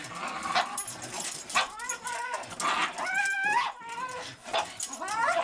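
Dogs whining and yipping in high, wavering cries as they hang by their jaws from suspended tug toys, with a few sharp knocks in between.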